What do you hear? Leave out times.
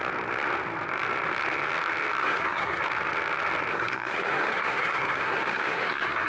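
Several racing quad engines idling and revving together at a starting line: a dense, steady drone whose pitch wavers up and down as throttles are blipped.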